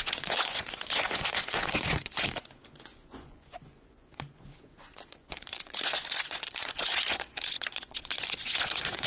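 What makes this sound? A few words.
card pack wrapper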